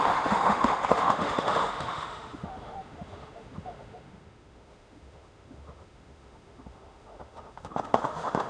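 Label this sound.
horse splashing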